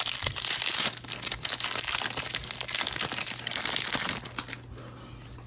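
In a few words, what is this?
card pack wrapper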